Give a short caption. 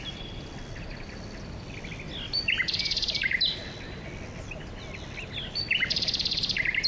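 Small songbirds singing.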